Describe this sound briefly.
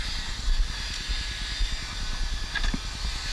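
Knocks and rumble of an action camera being handled, with wind buffeting the microphone.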